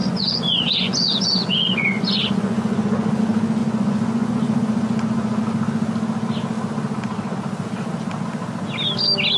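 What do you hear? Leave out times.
A songbird singing two short phrases of quick chirping notes.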